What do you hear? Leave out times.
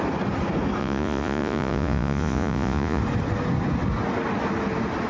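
Caterpillar 992G wheel loader's diesel engine running steadily under load as the loader raises and tips its bucket into a dump truck.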